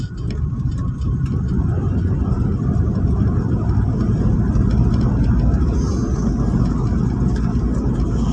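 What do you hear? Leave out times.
Car driving on a wet road, heard from inside the cabin: engine and tyre noise.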